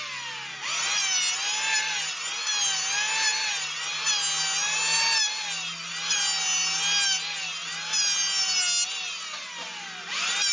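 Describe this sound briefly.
Makita DHS900Z 36 V brushless cordless circular saw cutting wood.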